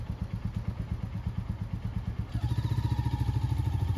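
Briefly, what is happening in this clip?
Royal Enfield Classic 350's single-cylinder engine running with an even, rapid pulsing beat.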